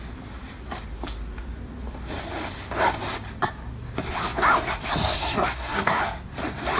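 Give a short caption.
Stretched canvases on wooden frames being tilted forward and leafed through one after another: rubbing and scraping of canvas, with a few light knocks of the frames.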